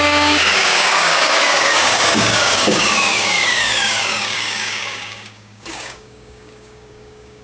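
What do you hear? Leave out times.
Router switched off and spinning down.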